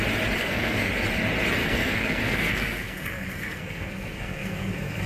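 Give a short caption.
A small cable-car cabin riding along its steel cable: a steady rolling, rattling noise over a constant low hum.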